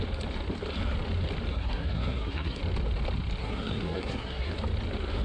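Mountain bike climbing a dirt singletrack: wind buffeting the microphone with a steady low rumble, over the noise of tyres on dirt and scattered small clicks and rattles from the bike.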